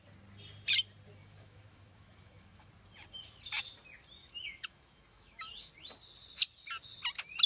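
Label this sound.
starling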